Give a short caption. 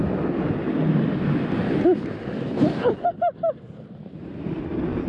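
Fat bike rolling fast over packed snow, a steady rush of tyre noise and wind on the fork-mounted camera's microphone.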